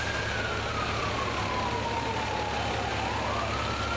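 An emergency vehicle's siren wailing, its pitch sliding slowly down and then rising again near the end, over a steady low rumble.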